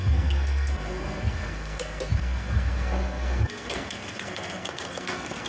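Metal utensils clinking: a spoon knocking and stirring against a stainless steel cup and glassware. A few separate clinks come first, then a quick run of them in the last two seconds. Under them is a low hum that stops about three and a half seconds in.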